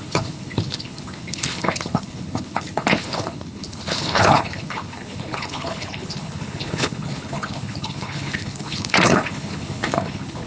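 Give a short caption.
Wet fishing net being handled on a wooden boat deck: scattered drips and light ticks of water.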